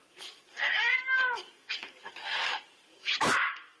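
Domestic cat giving one drawn-out, arching warning yowl about a second in, followed by a breathy hiss; a sudden loud burst sounds near the end.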